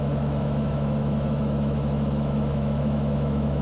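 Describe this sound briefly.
Tractor engine running under load while it powers a Teagle Tomahawk 8500 bale processor shredding and blowing straw bedding, a steady mechanical drone.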